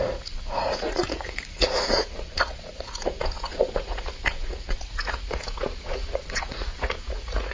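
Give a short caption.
Biting and chewing soft rice sausage, heard as a steady stream of many small wet mouth clicks.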